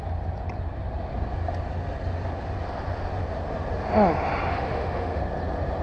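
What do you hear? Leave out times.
1989 Chevrolet C/K 1500's 5.7-litre V8 idling steadily and smoothly.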